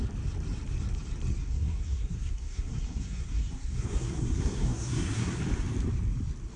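Wind buffeting the microphone in a loud, steady low rumble, with waves washing over the shallow rocky shore.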